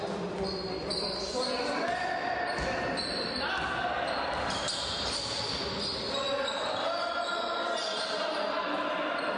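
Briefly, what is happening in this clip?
Basketball game sounds in a gym hall: players' voices and shouts over the ball bouncing on the court floor.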